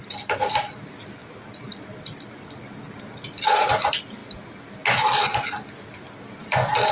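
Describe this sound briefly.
A spoon stirring chopped boiled eggs into thick curry masala in a metal pot: about five separate wet, squelching strokes, each with a scrape against the pot.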